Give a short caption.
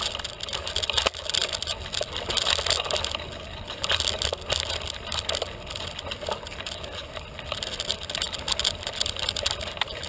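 Felt carbon 29er mountain bike ridden fast on a dirt trail: a steady rush and low rumble with tyre crunch and frequent rattles and knocks from the bike.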